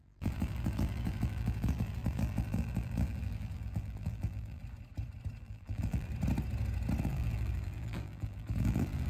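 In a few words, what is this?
motorcycle engine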